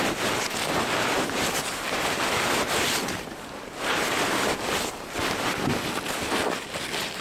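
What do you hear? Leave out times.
Close, irregular rustling and shuffling of a person moving about right by the microphone.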